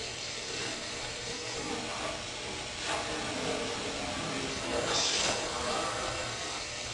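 A single short hiss, about half a second long, a little past the middle, over faint workshop background and small handling sounds.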